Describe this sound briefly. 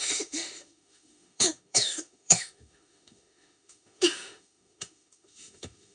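A child coughing repeatedly.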